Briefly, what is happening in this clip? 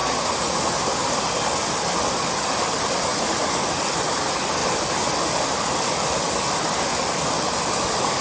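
Fast stream rushing over rocks in white-water rapids.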